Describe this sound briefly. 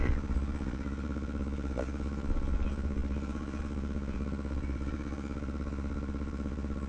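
Honda 400EX quad's single-cylinder four-stroke engine running steadily at trail speed, with knocks and rattles as the machine rides over rocks.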